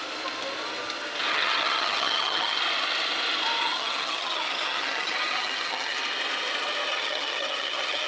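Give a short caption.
Model railway train running.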